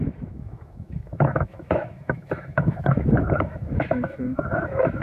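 Wind buffeting the camera microphone, with irregular knocks and rumbles of handling noise as the camera is swung around.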